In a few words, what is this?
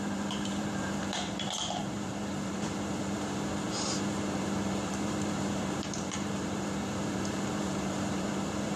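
engine cranking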